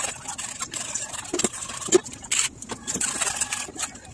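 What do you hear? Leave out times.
A utensil stirring sauce in a hammered aluminium yukihira pan, clinking and knocking against the metal at irregular moments.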